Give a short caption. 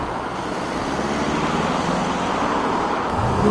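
Supercar engines and exhausts as cars pull away from a car show and drive past one after another.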